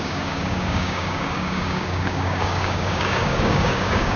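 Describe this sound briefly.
A 2022 Subaru Forester Wilderness's 2.5-litre flat-four running at a low, steady crawl, with the rough noise of tyres rolling over dirt and loose river rock that swells and fades.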